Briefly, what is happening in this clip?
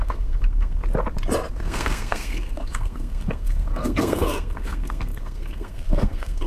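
Close-miked mukbang eating.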